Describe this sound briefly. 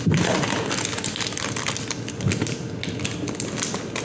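Plastic football-card pack wrapper crinkling and tearing as it is handled and opened: faint, irregular crackles.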